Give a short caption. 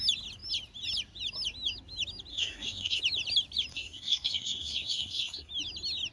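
A flock of young domestic chicks peeping without pause, many short, high cheeps overlapping, with a couple of brief knocks.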